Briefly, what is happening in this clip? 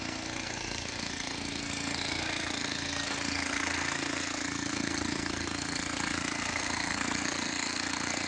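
Electric demolition hammer driving a copper earth rod into the ground: fast, continuous hammering that runs without a pause.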